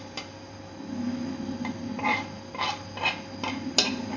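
Light, irregular clicks and taps of a spoon against a plate as chopped hard-boiled egg is pushed off onto a pizza, about eight in all.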